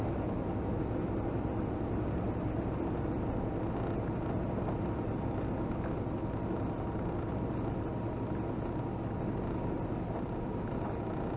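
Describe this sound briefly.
Steady truck engine and road noise heard from inside the cab at highway speed.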